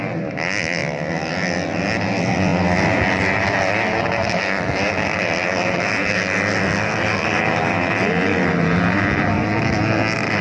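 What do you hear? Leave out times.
Motocross dirt bike engines revving as they race, several at once, their pitch rising and falling with the throttle.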